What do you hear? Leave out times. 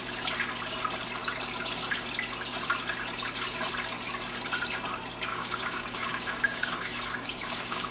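Water trickling and splashing steadily as it circulates through an overflow aquarium, with a low steady hum underneath.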